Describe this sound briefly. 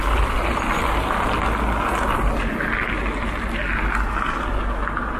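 Riding a bicycle outdoors: steady wind noise on the microphone over the hiss of tyres on the road.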